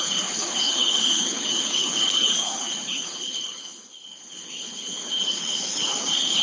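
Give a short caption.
Night chorus of crickets and other insects.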